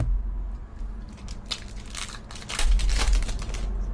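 Foil booster-pack wrapper crinkling and tearing as it is ripped open, a cluster of crackles mostly in the second half.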